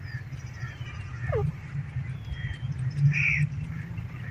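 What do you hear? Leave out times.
Grey francolin giving faint, short downward-sliding calls, scattered irregularly, over a steady low hum.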